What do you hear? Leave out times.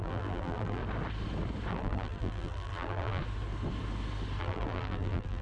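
Wind rushing over a motorcycle rider's camera microphone, with the motorcycle's engine and road noise underneath as a steady low rumble.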